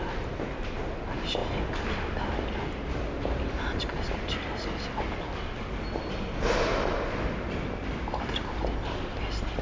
Narodna in Univerzitetna knjižnica, Ljubljana, Slovenia - Secret listening to Eurydice 6
first 6 min and 30 sec of one hour performance Secret listening to Eurydice 6, staircase of the entrance hall